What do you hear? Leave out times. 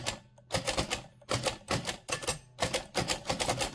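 1925 AEG Mignon 4 index typewriter being typed fast.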